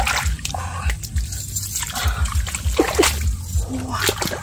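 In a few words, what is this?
water splashing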